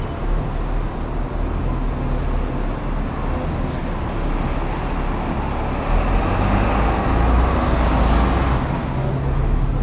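City street traffic with a steady low rumble. A vehicle passing on the road swells louder between about five and nine seconds in, then fades.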